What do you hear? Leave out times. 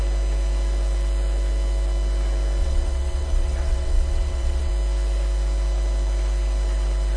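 Steady, unchanging electrical mains hum, low and strong, with fainter steady tones above it.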